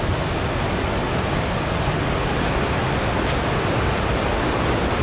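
Steady rush of a shallow river running over rocks, an even hiss that grows a little louder toward the end.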